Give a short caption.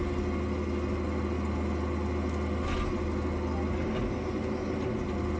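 Cat 305.5 mini excavator's diesel engine running steadily under working load, heard from the operator's seat, with a few short knocks as the bucket works through brush.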